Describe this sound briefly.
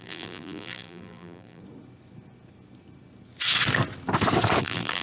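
Paper rustling and crinkling as a picture book's page is turned close to the microphone.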